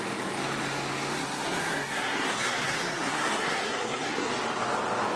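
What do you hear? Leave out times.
A pack of dirt-track race cars running on the oval, several engines heard at once, their pitches rising and falling as the cars pass.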